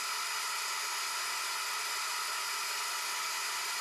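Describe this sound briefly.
MIG welder arc on a steel shaft end.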